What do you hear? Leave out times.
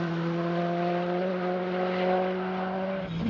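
Škoda Fabia rally car's turbocharged 1.6-litre four-cylinder engine driven hard on a stage, its revs rising and falling through gear changes.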